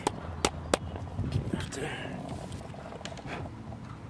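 Fingers wiping and rubbing dirt off the camera lens: about four sharp clicks in the first second, then scraping handling noise, with wind rumbling on the microphone.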